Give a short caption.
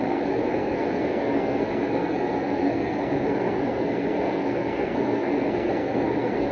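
Steady loud room noise, a constant low rumble with a faint hum in it and no distinct ball strikes.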